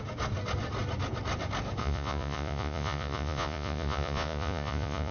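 A whole frozen orange being grated on a stainless-steel box grater: rapid, even scraping strokes over a steady low hum.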